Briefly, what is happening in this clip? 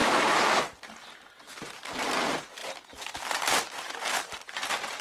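Clear plastic wrapping rustling and crinkling as it is pulled and handled around a transmission.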